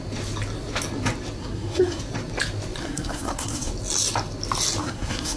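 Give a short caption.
Mouth sounds of chewing salad.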